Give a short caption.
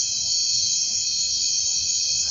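Steady, high-pitched chorus of night insects, several pitches layered together without a break.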